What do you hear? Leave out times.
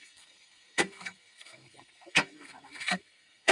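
Steel bar striking rock and packed earth by hand.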